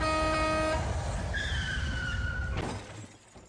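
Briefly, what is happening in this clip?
Steady road and engine rumble heard from inside a truck cab on the highway.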